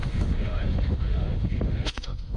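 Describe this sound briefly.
Wind buffeting the camera microphone as a steady low rumble, under indistinct talking.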